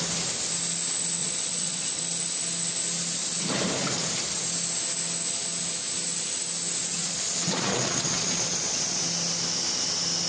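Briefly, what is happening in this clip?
Theisen & Bonitz Sprint collating machine running on test: a steady mechanical hum and a high whine.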